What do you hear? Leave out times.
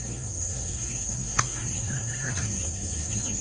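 Insects chirring in a steady high-pitched drone that never lets up, over a low outdoor hum, with a few faint clicks scattered through it.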